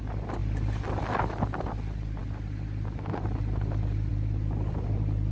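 A fishing boat's engine running with a steady low drone, mixed with wind noise on the microphone and the rush of a rough sea.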